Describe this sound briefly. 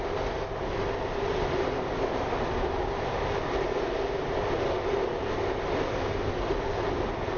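Train running along the track at speed, heard from inside the cab: a steady rumble of wheels on rail with a constant hum through it and a few faint clicks.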